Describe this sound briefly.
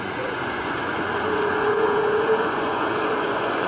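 Boeing 777F's GE90 jet engines running as the freighter touches down and rolls out.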